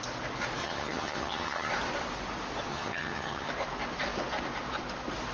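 Puppy panting softly while play-fighting with a cat, with scattered light scuffles and ticks.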